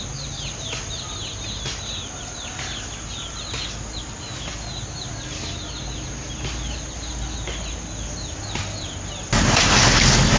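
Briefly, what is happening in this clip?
A steady high insect trill with faint chirps.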